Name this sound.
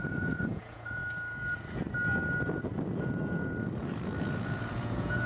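reversing beeper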